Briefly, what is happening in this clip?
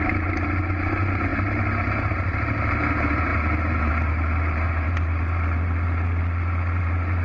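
Racing kart's engine running hard at speed, heard close from the kart itself. The engine note is steady.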